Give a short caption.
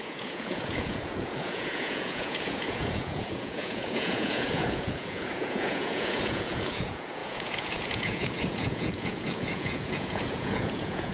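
Waves washing and splashing against the rocks of a jetty, a steady rush of surf, with wind buffeting the microphone.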